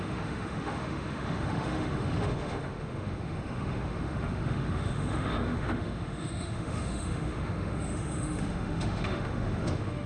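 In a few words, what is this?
excavator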